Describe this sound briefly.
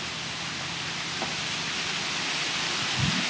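Steady hiss of background noise, with a few light clicks and knocks of plastic PVC pipe parts being handled and fitted together.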